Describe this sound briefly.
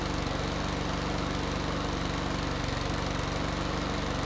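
Mountfield RSC100 overhead-valve lawnmower engine running just after a cold start on choke.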